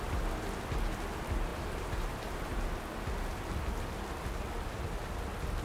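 Steady rain falling: an even, dense patter with a low rumble underneath.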